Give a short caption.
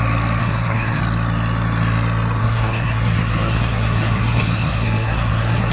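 Eicher 4WD tractor's diesel engine running steadily under load while driving a rotary tiller through the soil.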